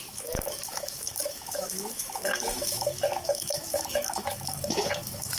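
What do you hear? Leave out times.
A dromedary camel browsing on a thorn tree, with a few sharp snaps of twigs.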